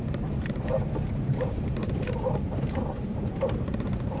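Vehicle cabin noise while driving on a rough dirt track: a steady low engine and tyre rumble with scattered light rattles and knocks from the bumpy ride.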